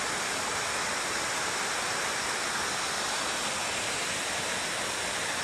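Steady rush of a waterfall more than ten metres tall: an even hiss of falling water with no break or change.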